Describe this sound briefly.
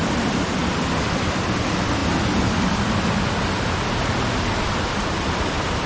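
Mountain stream rushing over rocks, a steady wash of water noise.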